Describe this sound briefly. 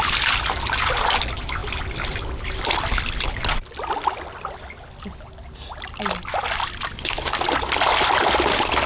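Water splashing and trickling in irregular bursts.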